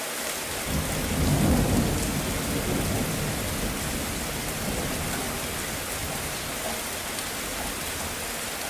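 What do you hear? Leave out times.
Steady rainfall.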